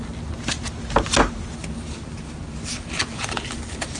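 Tarot cards being shuffled and handled, a few soft flicks and rustles of the cards with one sharper snap about one and a half seconds in.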